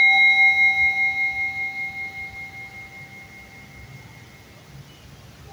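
Hammered brass singing bowl ringing after a strike with a wooden mallet, a clear tone with several higher overtones that wavers in loudness as it fades away over about three seconds.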